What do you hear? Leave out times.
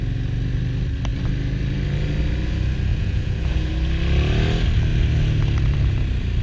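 KTM 1290 Super Duke R's V-twin engine heard from the rider's seat.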